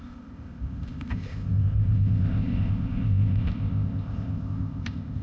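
A low engine rumble with a steady hum, swelling from about half a second in to its loudest a couple of seconds later, then slowly easing.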